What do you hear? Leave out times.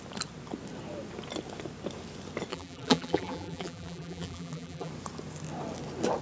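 Close-miked chewing of whipped-cream sponge cake: soft wet mouth sounds and lip smacks, with sharp clicks scattered throughout.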